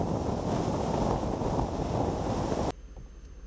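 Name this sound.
pickup truck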